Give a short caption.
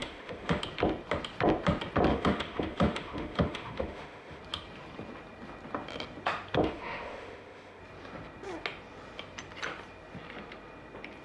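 Hand-pumped hydraulic crimping tool clicking and knocking as it is worked to crimp a copper lug onto heavy cable.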